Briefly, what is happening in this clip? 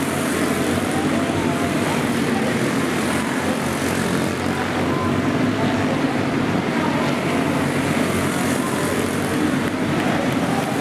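Several racing go-kart engines running at speed together, a loud steady drone that continues throughout.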